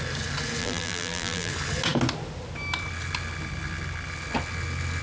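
Lego Power Functions motor driving the crane's winch, a faint steady whir of the motor and plastic gears winding the hook up on its string, with two short clicks, one about two seconds in and one near the end.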